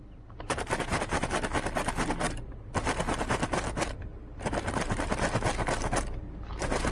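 Animal feed rattled by shaking it in a container to call an ostrich over, in four bursts of rapid rattling one to two seconds long with short pauses between them.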